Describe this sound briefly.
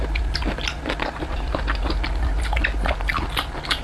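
Close-miked chewing and biting of braised pork belly and rice, a run of irregular wet smacks and clicks, with chopsticks knocking against the rice bowl, over a steady low hum.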